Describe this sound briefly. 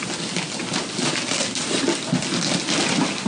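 Wrapping paper faintly crinkling and tearing as a present is unwrapped, in many short, irregular crackles.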